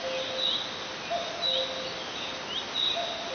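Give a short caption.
Forest ambience of birdsong: short high chirps with quick downward flicks, repeated over and over.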